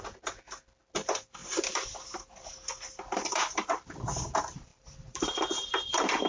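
Fingers fumbling a USB cable's plug against the plastic back of a laser printer while fitting it into the printer's port: irregular scrapes, rustles and small clicks.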